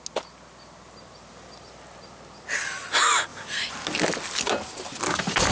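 A car door being opened and then shut with a heavy thump near the end, after a short rush of noise about two and a half seconds in.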